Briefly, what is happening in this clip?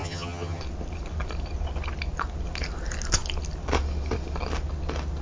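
Close-miked chewing and crisp, crunchy bites of food, pickled vegetables and raw green chili among them, in irregular sharp crunches through the whole stretch. Occasional clicks of a spoon and fork on the plate and bowl, over a low steady hum.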